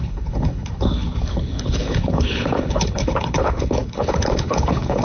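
Small metal parts of a Solex 34 PICT-3 carburettor being handled and fitted by hand: scattered faint clicks with light rustling.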